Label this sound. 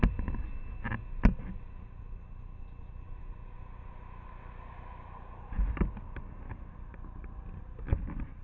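freight train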